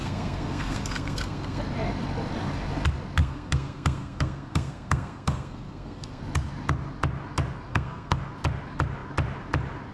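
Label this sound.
knocking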